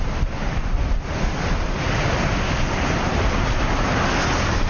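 Heavy Pacific storm surf crashing and washing over rocks below a cliff, under strong gusting wind buffeting the microphone with a low rumble. The surf hiss grows stronger about halfway through.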